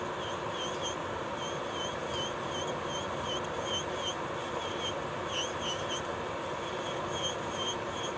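Electric nail drill (e-file) grinding down thick gel polish on a fingernail with a white bit: a steady motor hum with short squeaks, two to three a second, as the spinning bit rubs across the nail.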